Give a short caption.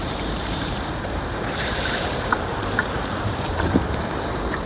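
Water spraying from a plastic watering can's rose onto soil and plant leaves: a steady hiss of falling water.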